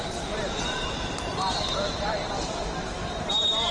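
Noisy wrestling-arena ambience: many overlapping voices shouting and calling from around the hall, with the loudest burst of shouting near the end.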